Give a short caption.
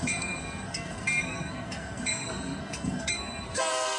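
Union Pacific SD70M diesel locomotive running light, its engine running under a bell that rings in an even rhythm.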